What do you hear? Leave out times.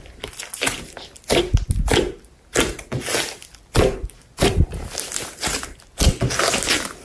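Hands squeezing and pressing a thick, glossy slime with glitter mixed in, making irregular sticky squelches and sharp pops.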